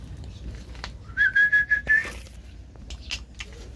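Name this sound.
whistle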